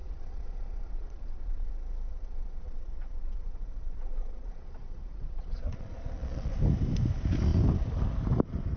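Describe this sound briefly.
Motorhome engine running low and steady, heard from inside the cab.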